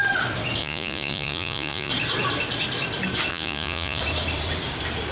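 Birds calling: a short, held call right at the start, then a quick run of short, high, repeated notes lasting about two seconds.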